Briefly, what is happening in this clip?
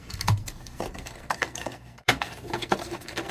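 Foil-wrapped Donruss Optic trading-card packs crinkling and rustling as they are handled, pulled from their cardboard hobby box and stacked, with a few sharper knocks.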